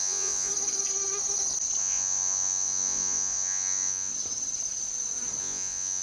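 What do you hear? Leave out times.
A loud, steady chorus of chirring insects: one even, high-pitched buzz with no pauses.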